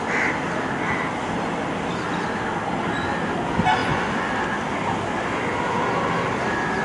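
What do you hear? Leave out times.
Steady outdoor hum of distant traffic, with a few short vehicle horn toots.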